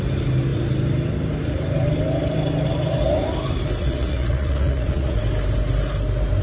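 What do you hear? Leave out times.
Bench grinder running with a steady motor hum.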